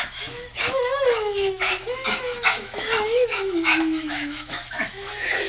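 Pug whining almost without a break, a high wavering whine that slides down in pitch twice, with short sharp clicks in between. It is an excited greeting whine from a dog that has missed its owner.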